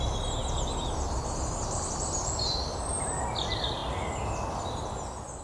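Woodland birdsong: several small birds chirping and trilling at once over a low, steady background rumble. It fades out in the last second.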